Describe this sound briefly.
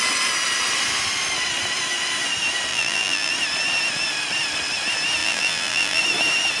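Electric motors and gear train of a LEGO Technic 42129 Mercedes-Benz Zetros trial truck whining steadily as it drives, the pitch wavering slightly with load.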